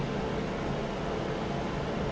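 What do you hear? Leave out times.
Mondial A-08 electric fan heater running, its fan blowing with a steady whir and a low hum.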